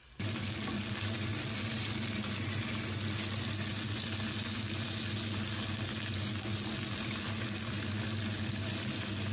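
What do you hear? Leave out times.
Pike portions frying in butter and oil in a pan.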